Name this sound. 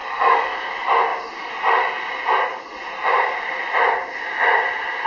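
model steam locomotive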